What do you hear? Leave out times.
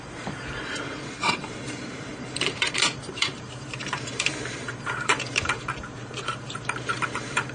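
Clear plastic circuit-board enclosure being handled and fitted together by hand: scattered light plastic clicks and knocks.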